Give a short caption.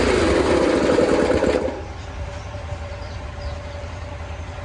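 Small single-cylinder petrol engine of a Shark air compressor running steadily at high throttle.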